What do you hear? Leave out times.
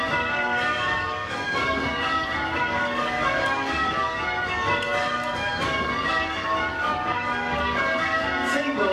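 A ring of eight church bells, mostly modern Whitechapel castings with a tenor of about 7 cwt in B, rung full-circle in Surprise Major change ringing. The bells strike in a steady, continuous stream of changes, one after another.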